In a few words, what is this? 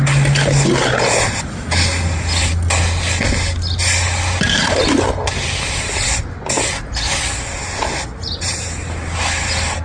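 scraping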